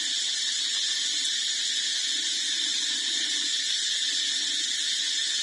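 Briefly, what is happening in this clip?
A steady, shrill high-pitched drone in several bands that holds unchanged throughout.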